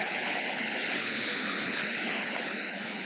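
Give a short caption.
Steady hiss of rain, with a few faint scattered ticks of drops.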